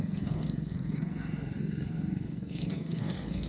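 Insects chirring in a high, pulsing drone that dips in the middle and swells again near the end, over a low, fast-pulsed hum.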